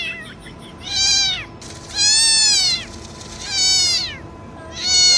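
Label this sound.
cat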